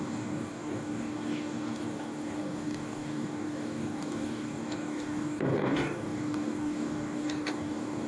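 Kitchen dish handling over a steady low hum: a few light clinks, then one sharp knock about five and a half seconds in, as the dish meets the clay pot or the counter.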